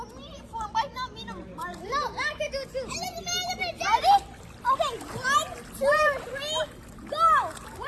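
Children's high-pitched voices calling out in short rising-and-falling cries, with water splashing as they play in a swimming pool.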